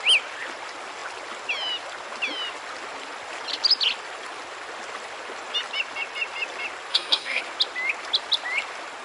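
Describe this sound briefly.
Surf breaking and washing on a sandy beach as a steady rushing noise.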